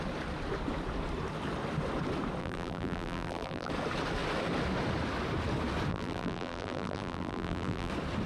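Sea water washing and lapping against shore rocks, with wind buffeting the microphone.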